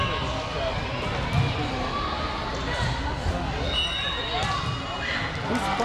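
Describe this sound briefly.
Indoor volleyball match: many overlapping voices of spectators and players, with thuds of the ball being hit.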